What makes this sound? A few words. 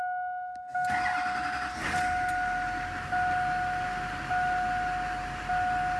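diesel engine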